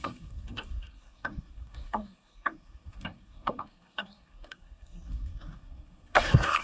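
A catfish kwok (квок) being struck on the water from a boat, calling catfish: a regular series of deep gulping plops, one about every half second or a little more, each dropping in pitch. Near the end comes a louder, noisier burst.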